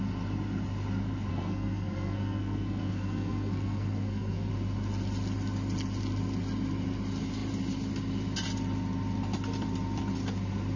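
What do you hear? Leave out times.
Diesel tractor engines running steadily.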